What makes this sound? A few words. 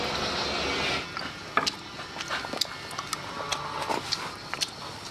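chopsticks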